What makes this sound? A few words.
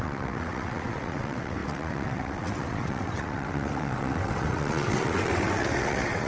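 traffic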